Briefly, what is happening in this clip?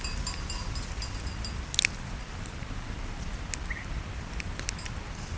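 Outdoor wind rumble on the microphone across an open field.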